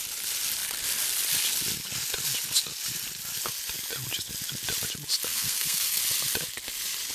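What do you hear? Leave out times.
Unintelligible ASMR whispering and low mumbling in a deep male voice close to the microphone, coming and going in short phrases, with scattered small mouth clicks.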